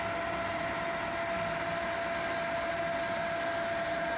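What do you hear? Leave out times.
American Pacemaker engine lathe's spindle engaging.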